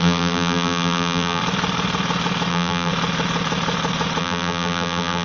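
Mercedes OM603 3.0-litre inline-six diesel idling steadily with a rapid, even clatter while it runs on undiluted injector cleaner fed from a bottle instead of diesel, purging the injection system. The sound starts suddenly right at the beginning.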